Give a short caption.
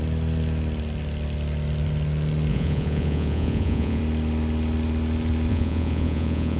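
Classic Mini's small four-cylinder engine revved in several short blips.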